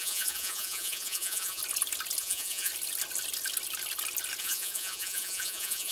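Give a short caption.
Aquarium water trickling and bubbling steadily, with a dense fine crackle of small splashes and bubbles at the surface.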